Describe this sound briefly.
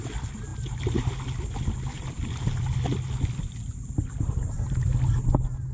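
Water sloshing and splashing around a kayak while a hooked black drum is fought.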